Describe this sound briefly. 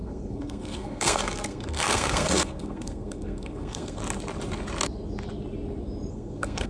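Plastic grocery bags and wrapping crinkling and rustling as groceries are unpacked and handled, in irregular bursts.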